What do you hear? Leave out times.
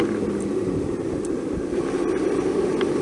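Engine of a moving road vehicle heard from on board, its pitch shifting up and down with speed, over road noise and frequent small rattles and knocks from the bumpy road.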